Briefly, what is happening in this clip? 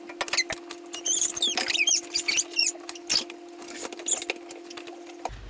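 Kitchen knife slicing strawberries on a plastic chopping board: a run of quick taps and clicks.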